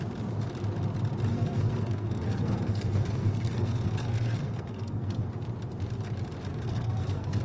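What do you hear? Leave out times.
Steady road and engine rumble of a moving car, heard from inside the cabin.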